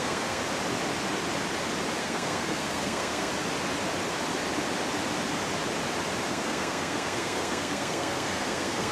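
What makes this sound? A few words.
stream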